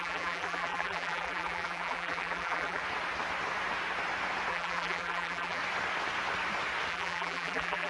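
Studio audience applauding steadily, with a low steady hum underneath.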